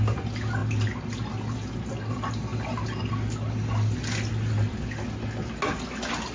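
Kitchen tap running into a stainless steel sink as dishes are rinsed, with a low steady hum that stops about four and a half seconds in. A couple of sharp dish clinks near the end.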